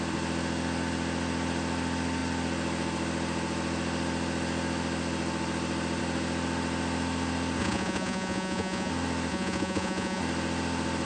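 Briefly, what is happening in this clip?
Mercedes-Benz 190E's 2.6-litre M103 straight-six idling steadily on its own, running on a newly wired standalone EFI ECU.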